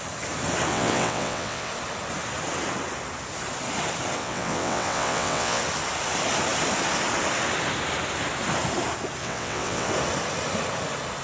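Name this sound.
ocean waves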